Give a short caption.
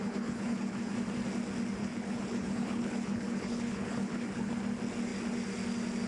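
DJI Flamewheel 450 quadcopter's electric motors and propellers buzzing steadily, heard up close from the camera mounted on the craft, the pitch shifting slightly as it manoeuvres.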